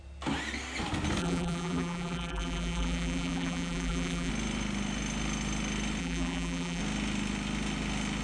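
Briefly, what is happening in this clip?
Predator 3500 inverter generator's single-cylinder engine starting.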